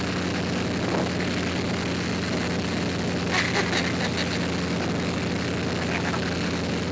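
Motorboat engine running steadily while towing a wake surfer, with the rush of churning wake water.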